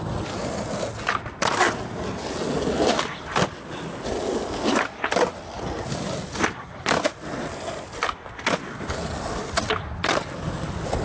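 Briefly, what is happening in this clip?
Skateboard wheels rolling over rough asphalt, broken by many sharp clacks of the deck hitting the ground as it is popped and landed in flatground tricks.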